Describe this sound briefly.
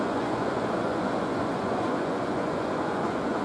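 Rain falling steadily, an even hiss with no change in loudness.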